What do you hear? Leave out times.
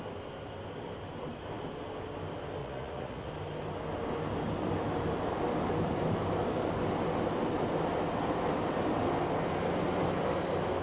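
Tokyu 8500 series electric train with Hitachi traction motors accelerating: the motor whine rises steadily in pitch over the rumble of the running gear.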